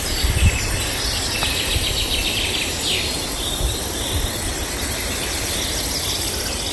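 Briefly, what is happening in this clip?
Wetland ambience.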